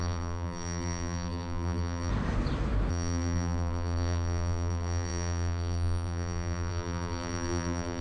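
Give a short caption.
City street traffic.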